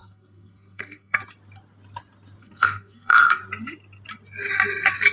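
The plastic parts of a handheld car vacuum cleaner being handled: the corrugated extension hose and attachments knock and click. A few light clicks come early, the loudest knocks a little past midway, and a burst of rattling comes near the end.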